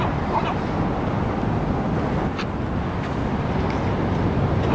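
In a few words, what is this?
bird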